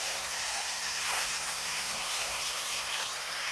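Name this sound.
water spray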